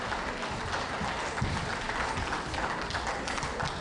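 Audience applauding steadily, many hands clapping, with one louder thump about one and a half seconds in.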